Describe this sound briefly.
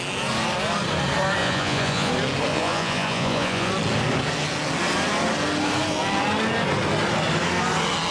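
A field of four-cylinder enduro race cars running together on the track, many engines overlapping, their pitch rising and falling as they rev.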